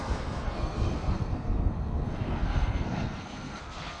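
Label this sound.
RC jet turbine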